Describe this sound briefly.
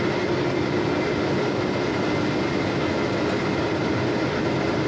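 Steady cabin noise inside a jet airliner descending on approach: an even drone of engines and airflow, with a few faint steady tones above it.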